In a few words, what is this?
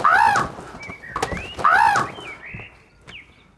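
human voice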